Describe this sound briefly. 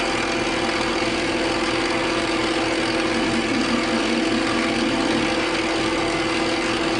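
Metal lathe running under load with a steady pitched whine.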